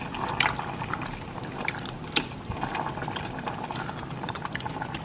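Noodle broth boiling and bubbling in a stainless steel pot as wooden chopsticks stir and break up the instant noodles, with scattered light clicks and taps.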